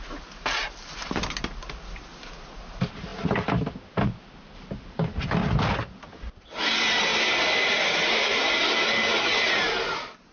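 Rustling and knocks of ropes and plastic bins being handled, then a cordless leaf blower run in one steady blast of air for about three and a half seconds before it winds down with a falling whine and stops.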